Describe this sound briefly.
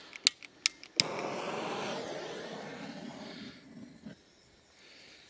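Butane torch lighter: sharp clicks.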